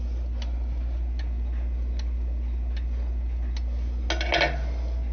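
Franz Hermle bim bam clock's brass pendulum movement ticking steadily, the ticks a little under a second apart. A brief, louder knock with a short ring comes about four seconds in.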